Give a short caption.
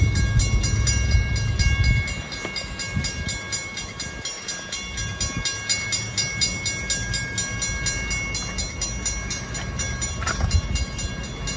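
Puffing Billy NA-class narrow-gauge steam locomotive standing in the station yard.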